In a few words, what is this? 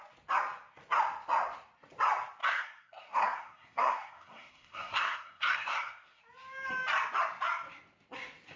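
dog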